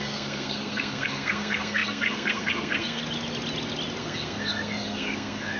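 Songbirds singing in a forest: one bird gives a run of about ten quick repeated notes over two seconds, then scattered whistled phrases follow.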